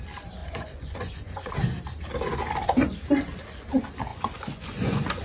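Domestic pig eating fruit ice cream from a hand: an irregular run of small wet smacks and chewing clicks, with a few soft low grunts.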